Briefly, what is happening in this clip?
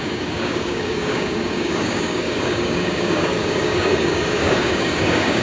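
Electric locomotive hauling a long train of loaded car-carrier wagons slowly past, growing louder as it comes near.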